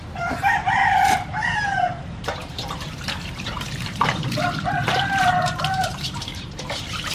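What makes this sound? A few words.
rooster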